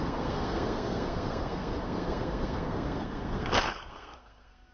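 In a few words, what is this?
RC plane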